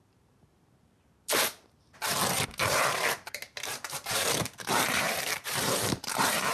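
Duct tape being pulled off the roll in loud rips as it is wound around a person's body to bind him. One short rip comes about one and a half seconds in, then a run of about six longer rips with brief pauses between them.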